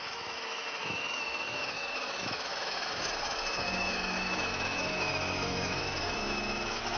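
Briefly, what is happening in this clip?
MN86KS 1/12-scale RC crawler's small electric motor and gear train whining steadily as it drives, the pitch wavering slightly with speed, over a gritty mechanical rattle.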